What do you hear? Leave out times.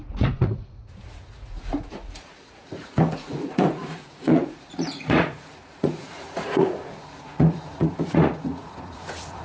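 Small chipboard cabinet being handled on a wooden workbench.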